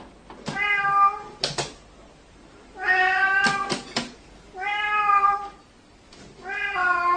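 A cat meowing four times, each meow drawn out for about a second, with a few light knocks in between.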